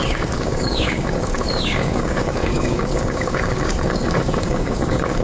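Chicken and vegetable soup simmering in an enamel pot: a steady bubbling with many small pops. Three short falling whistles sound about a second apart in the first half.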